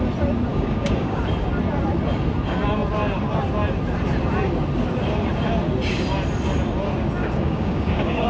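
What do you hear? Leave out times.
Inside a stationary R32 subway car: indistinct passenger chatter over a steady low hum from the train.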